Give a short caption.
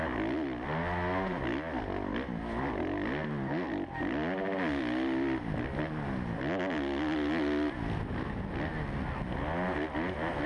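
Kawasaki KX450F single-cylinder four-stroke motocross engine under race throttle, its pitch climbing and dropping again and again as the rider revs it out, shifts and backs off between jumps and corners.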